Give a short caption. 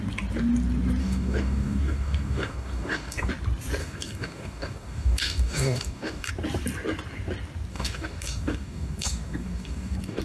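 Close-miked chewing of Doritos nachos: a run of irregular sharp crunches of tortilla chips between the teeth.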